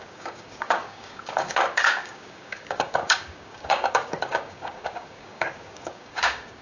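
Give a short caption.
Hard plastic pieces of a Trixie level 2 strategy-game dog puzzle board clicking and clattering as a dog noses and paws at its lids and cone.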